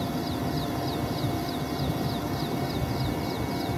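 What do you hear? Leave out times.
Helicopter running steadily: a loud rumble from engine and rotor.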